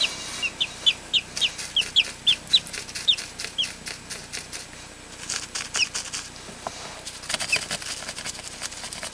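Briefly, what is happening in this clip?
Young Pekin bantam chicks peeping faintly in short high chirps, a quick run of them early and scattered single peeps after, amid light clicks and taps.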